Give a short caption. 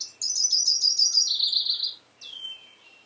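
Recorded songs of several small songbirds heard in turn. High, thin notes come first.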